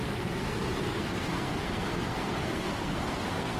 This is the sound of electricity being made at DeCew Generating Station 1. The sound was recorded on an H2n mounted on a monopod as I walked from one end of the power house to the other, then opened a door to outside. The file is unaltered and in real time as I walk by the beautiful old machinery on a thick concrete floor built from on site river rock. DeCew 1 is the oldest continually running hydroelectric generating station in Canada, built in 1898 and one of the first uses in the world of Nikola Tesla’s polyphase current. The water source is a man-made reservoir fed by the Welland Canal at the top of the Niagara Escarpment, Lake Gibson, and the discharge is The Twelve Mile Creek that opens to Lake Ontario. This recording was made thanks to the Ontario Power Generation employee who preferred to be anonymous and was used in the audio program for the installation, Streaming Twelve, exhibited at Rodman Hall Art Centre.